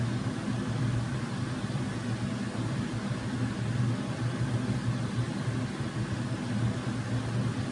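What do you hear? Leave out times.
Steady low hum under a faint hiss: unchanging background room noise, with no distinct events.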